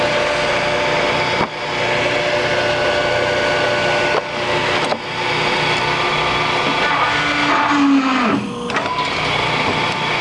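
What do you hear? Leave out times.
Challenge EH3A three-head paper drill running steadily with its electric motors humming. Several times the pitch swoops briefly downward as the hollow drill bits are driven through the paper stack.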